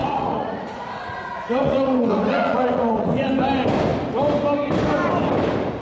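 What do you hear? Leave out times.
Wrestlers' bodies hitting the wrestling ring mat.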